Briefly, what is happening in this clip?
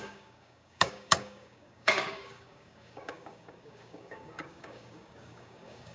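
Dremel rotary tool with a cutoff wheel grinding through the steel welds of a transmission clutch damper.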